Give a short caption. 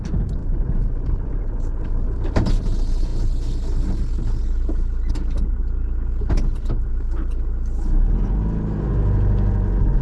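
A car driving, with a steady low engine and road rumble and scattered short knocks and rattles.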